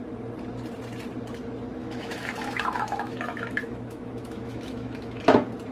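Coconut milk poured from a glass measuring cup into a pot of milk, the pour heard about two to four seconds in, over a steady low hum. Near the end comes a single sharp clink, glass against the pot.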